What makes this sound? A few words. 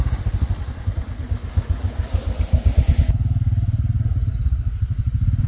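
engine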